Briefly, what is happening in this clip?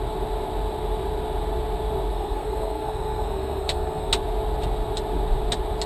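Repair work on the underside of a stationary rally car.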